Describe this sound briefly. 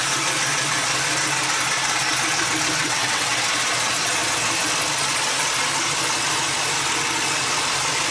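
Twin-turbo LS V8 idling steadily just after being started, running to warm up.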